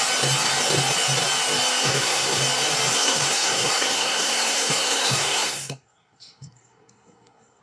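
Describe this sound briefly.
Panasonic electric hand mixer running at a steady speed, its beaters whisking melted butter into cake batter.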